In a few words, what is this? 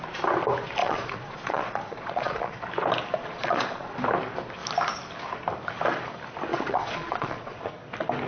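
stirring liquid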